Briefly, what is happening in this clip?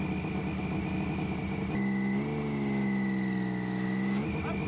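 Street bike's engine running steadily in gear, driving the chain and rear wheel.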